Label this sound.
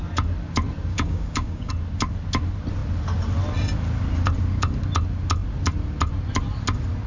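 cleaver chopping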